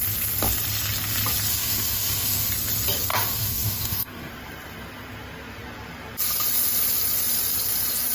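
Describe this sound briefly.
Butter sizzling and frying in a non-stick pan.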